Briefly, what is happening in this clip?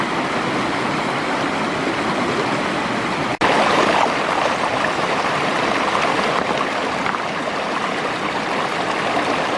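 Stream water rushing and gurgling in a steady, continuous wash.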